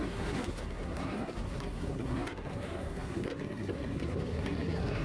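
Off-road hunting buggy driving over rough bush ground: engine running under heavy rattling and rumbling noise. A thin high whine comes in near the end.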